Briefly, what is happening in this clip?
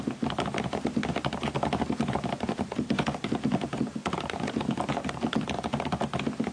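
Steady, fast typing on a Varmilo Minilo75 mechanical keyboard fitted with Kailh Prestige silent (low-noise) switches: a dense run of key strokes.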